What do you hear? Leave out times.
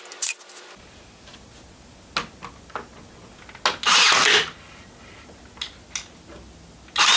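Scattered light clicks and knocks of wooden rails, a glue bottle and bar clamps being handled on a plywood panel.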